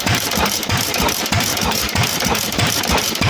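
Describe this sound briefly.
Small vintage hit-and-miss stationary engine running unloaded.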